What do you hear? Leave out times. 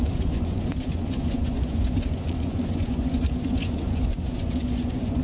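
Steady car road noise heard from inside the cabin while driving on a wet highway, with tyres and engine running and rain on the windshield.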